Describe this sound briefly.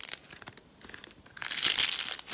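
Slime being worked: crunchy, crackling squishes as thick foam slime is squeezed by hand.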